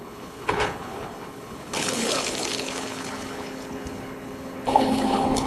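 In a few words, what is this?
water splashing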